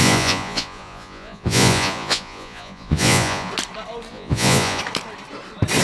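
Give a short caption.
A rectangular Acon spring trampoline being bounced on.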